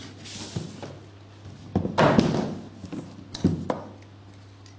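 Cardboard boxes being handled as the outer box is opened and the jersey box inside is lifted out: a sliding scrape about two seconds in, then a couple of light knocks.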